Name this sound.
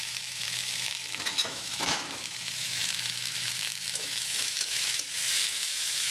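frying onions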